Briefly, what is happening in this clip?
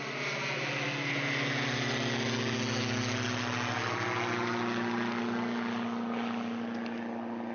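Single-engine light propeller aircraft approaching and passing low overhead.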